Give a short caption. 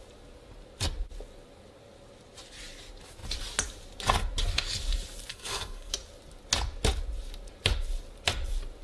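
Slime being squeezed, kneaded and stretched by hand: wet squishing with frequent irregular sharp pops and crackles.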